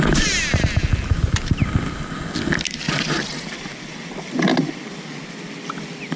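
A cast with a fishing rod: a swish and a short whir of line running off the reel just after the start, with a run of small ticks. A louder knock comes about four and a half seconds in.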